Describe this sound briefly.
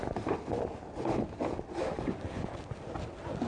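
Better Boat deck brush on an extension pole scrubbing a wet fiberglass non-skid boat deck: irregular scraping strokes and light knocks.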